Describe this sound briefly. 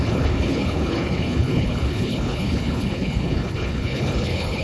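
Freight train rolling past, its wagons rumbling steadily over the rails with a high wheel squeal ringing above the noise.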